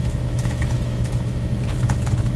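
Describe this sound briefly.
Typing on a computer keyboard: scattered, irregular keystrokes with a steady low hum underneath.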